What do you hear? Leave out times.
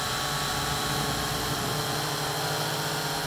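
Quadcopter drone's electric motors and propellers whining steadily in flight, heard close up from the drone's own onboard camera. The pitch drifts gently up and down as it manoeuvres.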